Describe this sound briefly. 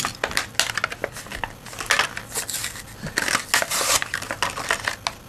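Small die-cast toy cars being handled, with many sharp clicks and clacks as they are picked up and set down, mixed with crinkling and rustling of packaging.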